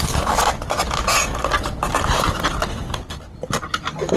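Styrofoam packing insert being handled: irregular scraping, creaking and small clicks of foam against the model locomotive and fingers, going quieter for a moment, then a light knock near the end.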